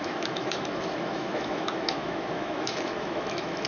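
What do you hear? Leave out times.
A few sharp light clicks and taps from hands handling a small wooden toy helicopter, over a steady background hiss.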